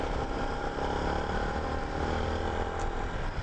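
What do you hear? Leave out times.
Motorcycle engine running while riding, under heavy wind rumble on the microphone.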